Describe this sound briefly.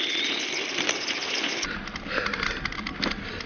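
Tyres rolling over a gravel path, with a constant crackle of grit and a steady rush of wind on the microphone.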